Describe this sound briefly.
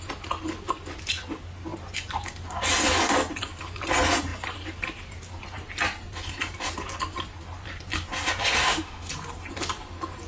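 Close-up eating sounds: wet chewing and slurping of glass noodles, with a few louder slurps, and wooden chopsticks clicking against a ceramic bowl.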